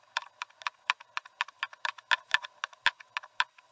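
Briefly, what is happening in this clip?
Knocks, rattles and clicks from a canoe and its gear being handled.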